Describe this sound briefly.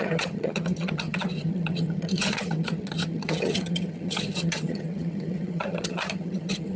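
Hard plastic clicking, knocking and rattling as Baofeng handheld radios and a plastic packaging tray are handled.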